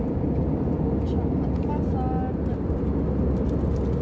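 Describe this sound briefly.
Steady, loud airliner cabin noise in cruise flight, the rumble of engines and airflow. Faint voices can be heard over it.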